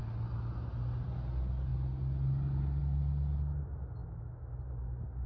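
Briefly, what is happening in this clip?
Heavy B-double trucks' diesel engines running as they drive along the road, a deep engine drone that steps up in pitch a few times, over tyre and road noise.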